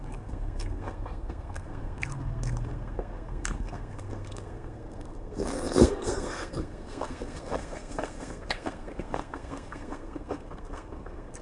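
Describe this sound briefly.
A person biting and chewing Chinese sausage and kimchi.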